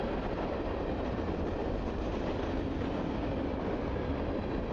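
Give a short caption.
Freight cars of a long mixed train rolling past close by: a steady, continuous rumble and clatter of steel wheels on the rails.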